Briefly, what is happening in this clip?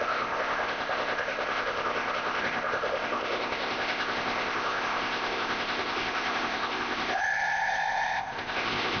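Steam-hauled main-line train running with a steady rushing noise.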